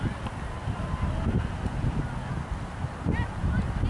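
Wind buffeting the microphone in a steady low rumble, with a few faint honking calls of geese, the clearest a short rising call just after three seconds.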